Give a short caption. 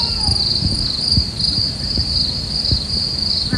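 A faint, steady chorus of crickets: a high, evenly pulsing trill that carries on without a break.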